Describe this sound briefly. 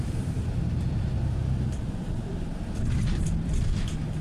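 Inside a moving bus.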